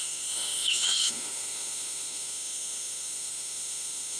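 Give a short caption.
Dental surgical suction hissing, louder in irregular stretches.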